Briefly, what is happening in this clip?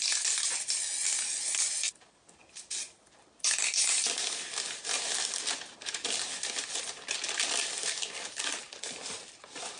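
Aerosol spray paint cans hissing in repeated bursts.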